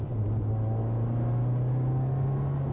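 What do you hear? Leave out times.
Subaru WRX's turbocharged 2.0-litre flat-four (FA20) heard through an axle-back muffler delete from inside the cabin while cruising.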